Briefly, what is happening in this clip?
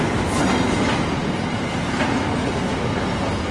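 Empty grain hopper wagons rolling past, with a steady rumble and wheels clacking irregularly over rail joints.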